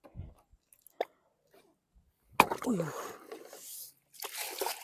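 River water splashing as a mesh net fish trap is hauled up out of the water: a sudden splash about halfway through, then water sloshing and streaming off the netting.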